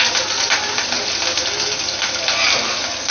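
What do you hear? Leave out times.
Chopped onion frying in hot oil with cumin seeds in a kadai, as the pieces are dropped in by hand: a steady sizzle with a few sharp clicks.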